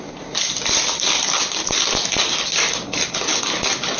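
Pastry ingredients being worked together in a stainless steel mixing bowl: a scratchy rustle with several sharp metal clicks against the bowl.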